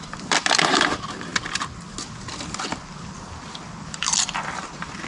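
Chips being bitten and chewed close to the microphone. There is a cluster of sharp crunches about half a second in, and a shorter crunch later.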